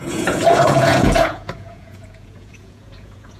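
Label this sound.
tap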